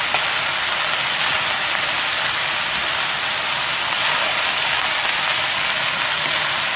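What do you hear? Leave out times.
Diced Spam and chopped vegetables sizzling steadily in a frying pan as they are stir-fried with a wooden spatula.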